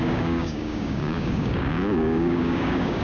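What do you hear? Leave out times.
Yamaha YZ250F motocross bike's single-cylinder four-stroke engine, heard onboard, revving hard and shifting: the pitch climbs and drops again and again as the rider accelerates, shifts and rolls off for turns.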